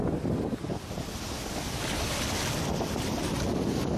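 Shallow ocean surf washing up the beach, its hiss swelling about two seconds in as a wave runs up, under heavy wind buffeting on the microphone.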